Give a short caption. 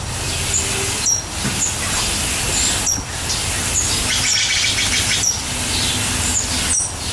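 Steller's Jays calling: harsh calls over and over, several of them in rapid rattling series, over a low steady rumble.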